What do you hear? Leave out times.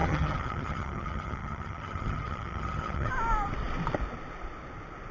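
Whitewater rapids rushing loudly around a paddled raft, with paddle strokes splashing into the water.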